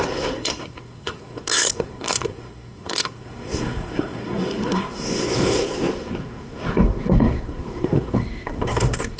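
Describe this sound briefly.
Hand tools working on a truck engine.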